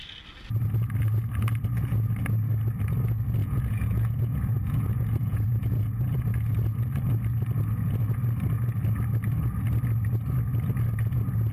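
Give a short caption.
Loud, steady rumbling wind and road noise on a camera moving along with a group of road cyclists.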